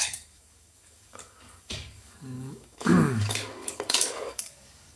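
Clicks and rustles of an RC car chassis and small plastic parts being handled on a workbench. A man makes two short wordless vocal sounds, the louder one just after three seconds in, a falling hum like a throat clearing.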